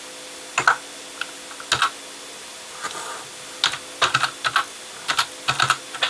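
Computer keyboard keys being tapped: two single keystrokes a second apart, then a quicker, uneven run of keystrokes in the last few seconds.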